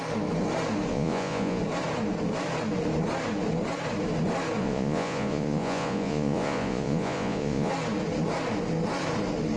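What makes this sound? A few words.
racing engine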